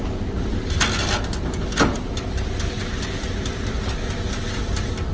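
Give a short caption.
A toaster oven's door clacks shut.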